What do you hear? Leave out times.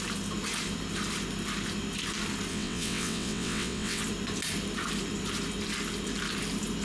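Silicone spatula stirring a thick, wet corn, tuna and mayonnaise salad in a glass bowl.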